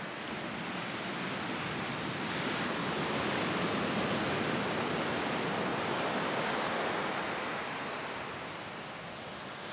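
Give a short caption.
Sea surf breaking and washing up the beach.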